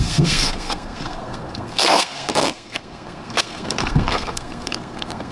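Masking tape pulled off its roll in two short ripping bursts about two seconds in, with rustles and scattered ticks as the tape is handled and pressed down.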